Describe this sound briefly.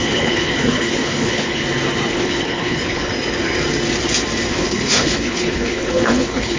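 Inside a JR East E721-series electric train car: a steady hum and hiss of the car, with a few faint sharp clicks scattered through.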